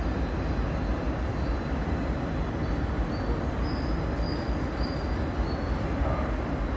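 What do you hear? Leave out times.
Indian Railways passenger coaches rolling past along a platform with a steady low rumble, and short high-pitched wheel squeals coming again and again.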